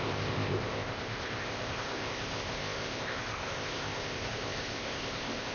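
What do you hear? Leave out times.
YGX218 industrial drum wood chipper, driven by a 110 kW electric motor, running: a loud, steady, dense machine noise with a low hum underneath.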